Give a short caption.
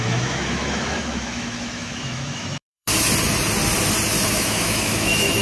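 Engine of a sewer-suction tanker truck running steadily while the truck pumps floodwater up through its hose.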